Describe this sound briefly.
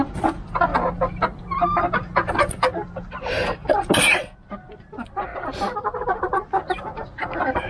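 Rhode Island Red hens clucking over and over as they feed, many short calls overlapping.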